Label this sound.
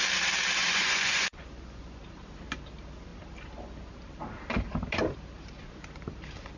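frying pan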